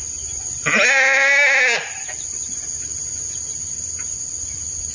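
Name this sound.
sheep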